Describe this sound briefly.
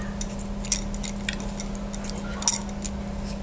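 Metal knitting needles clicking against each other as stitches are worked.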